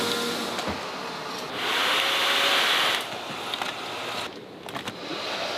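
Factory machinery running steadily, with a burst of hissing air from about two to three seconds in, then a quieter stretch with a few light clicks.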